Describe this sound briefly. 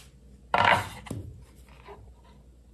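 Wooden boards, prefinished white oak flooring and a plank, set down and handled on a metal table saw top.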